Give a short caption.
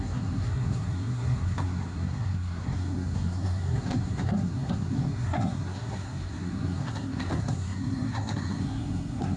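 JCB 3DX backhoe loader's diesel engine running steadily while the backhoe digs.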